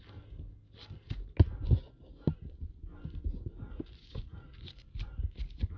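Irregular handling noise close to the microphone, with knocks, clicks and rustling as the camera is adjusted. The loudest are two sharp knocks about one and a half seconds in.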